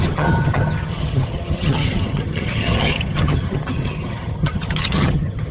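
Irregular metal clanks and clicks of zip-line gear, carabiners and pulley knocking on the steel cable, with a brief squeak near the start.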